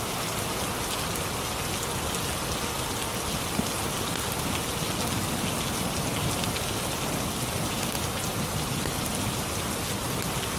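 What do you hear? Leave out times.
Steady rain: an even hiss of rainfall with scattered louder single drop ticks.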